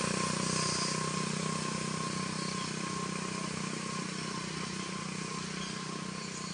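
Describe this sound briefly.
A motor vehicle passing by.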